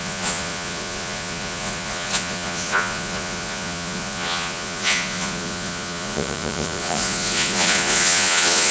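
Steady electrical mains hum, with a few faint clicks. Light rustling and small knocks come in near the end.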